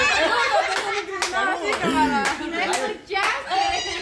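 Several people laughing and talking together, with about six sharp hand claps mixed into the laughter from about a second in.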